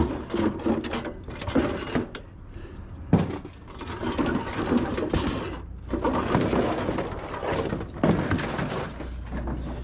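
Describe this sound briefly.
Scrap metal parts from torn-apart air conditioners being thrown onto a pile: an irregular run of crashes and clatter, with short lulls between loads.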